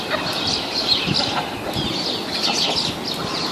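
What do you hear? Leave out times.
Small birds chirping in the trees, a steady stream of short, high calls repeating throughout, over faint outdoor background noise.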